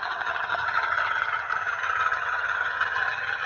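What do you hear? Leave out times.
Sound-fitted OO gauge model Class 50 diesel locomotive running: a steady diesel engine sound from its small on-board speaker, mixed with the rattle of the model on the track.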